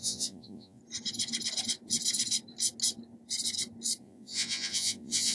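Razor scraper blade scraping soil off a glass-ceramic cooktop in a faint, quick series of short strokes with brief pauses between runs.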